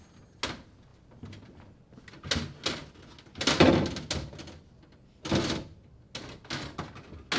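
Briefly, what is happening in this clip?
Plastic-framed glass crisper drawer shelf knocking and clicking against the refrigerator's plastic liner and rails as it is tilted and pulled out: a scattered series of light knocks and rattles.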